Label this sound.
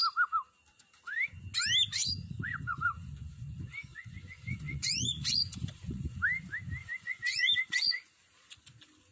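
songbird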